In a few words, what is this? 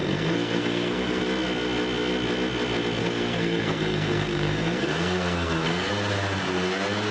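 ATV engine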